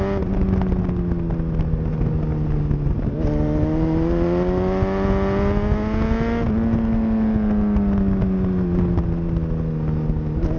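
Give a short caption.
Sport motorcycle engine running hard on a race track, heard from the bike itself.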